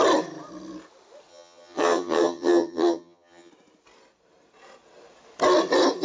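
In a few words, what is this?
dog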